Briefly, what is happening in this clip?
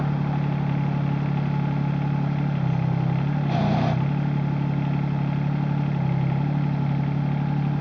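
Kubota KX36-3 mini excavator's diesel engine running steadily while the boom and bucket are worked, digging soil. A few faint clicks and knocks sound over the engine hum.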